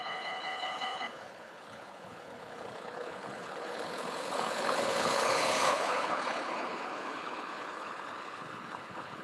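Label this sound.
crossing bell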